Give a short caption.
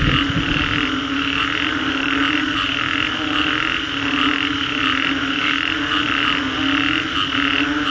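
A chorus of many frogs calling after a storm: a steady low band of calls under a higher chorus of fast, evenly repeated pulses.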